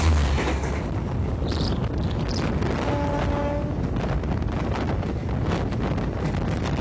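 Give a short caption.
Passing express train on the adjacent track.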